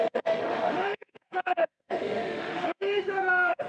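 Several people's voices talking over one another, in loud chunks broken by abrupt drops to silence.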